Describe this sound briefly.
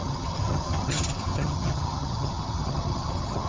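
Wind buffeting the microphone on a small aluminum boat, with knocks on the hull and water splashing as a crab ring net is hauled up by its rope.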